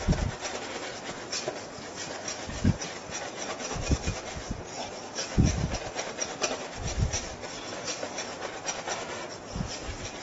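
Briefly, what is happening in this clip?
Wire balloon whisk beating eggs and sugar by hand in a stainless steel bowl: a faint, fast, steady rasping of wire scraping the metal bowl, with a few soft low thumps. The mixture is being whisked until pale and fluffy.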